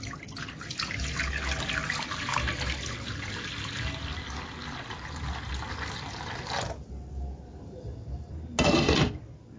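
A thin stream of water pouring into a shallow ceramic-coated frying pan, splashing as the pan fills, stops abruptly about six and a half seconds in. About two seconds later comes a short, louder clatter as a glass lid with a metal rim is set on the pan.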